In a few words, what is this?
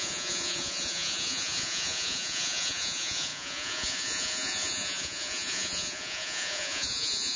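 spray can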